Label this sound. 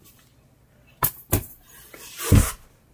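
child, toys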